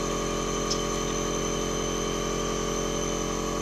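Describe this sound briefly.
Compressor nebulizer running with a steady, even hum, pushing air through the nebulizer cup.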